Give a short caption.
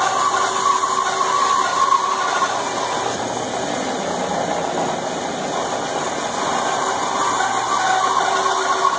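Band saw running steadily while a wooden board is fed through its blade.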